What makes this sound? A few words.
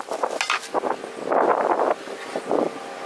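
marker pen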